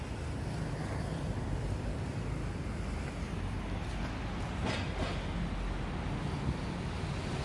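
Steady low rumble of city road traffic, with a short louder rush about four and a half seconds in.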